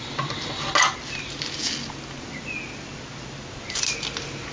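A few light clicks and taps from handling the painting sheet and the alcohol bottle over a quiet background; the sharpest click comes about a second in, with fainter ones later.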